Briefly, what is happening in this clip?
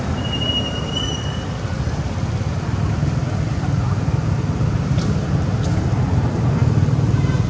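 Steady low rumbling outdoor background noise.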